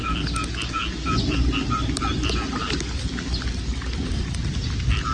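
Frogs calling in a run of short, evenly repeated notes, a few each second, over a low steady rumble.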